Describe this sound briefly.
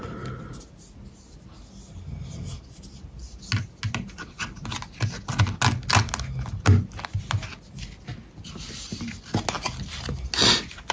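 Close handling of a Sharp GX30 clamshell phone's plastic casing and battery cover: an irregular run of small clicks, scrapes and rustles.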